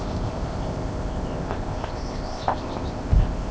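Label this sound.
outdoor ambience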